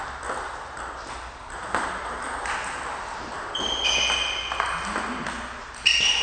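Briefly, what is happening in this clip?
Table tennis ball clicking off the bats and the table in short rallies, with quiet pauses between points.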